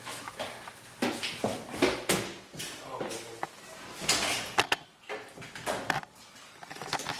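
Scattered knocks and clicks of handling and movement in a hard-walled stairwell, with a few brief snatches of voices between them.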